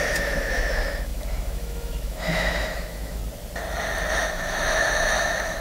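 Soft, breathy whooshing from a person's mouth in three long swells, each fading out: a sound standing in for the sea heard in a seashell held to the ear.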